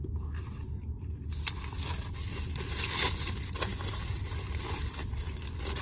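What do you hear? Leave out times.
Paper fast-food wrapper rustling and crinkling as a sandwich is unwrapped and handled, with some chewing, over a steady low hum.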